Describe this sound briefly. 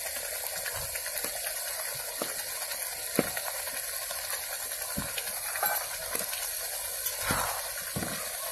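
Tomato-onion masala sizzling and bubbling in a steel kadai, a steady hiss.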